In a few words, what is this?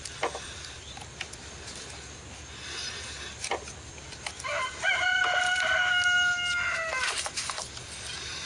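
rooster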